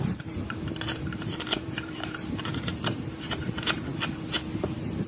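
Quick, irregular light clicks and taps over a faint steady hum. About five seconds in, it cuts abruptly to a steady rushing noise.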